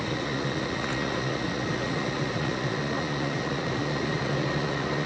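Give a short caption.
LNER express trains.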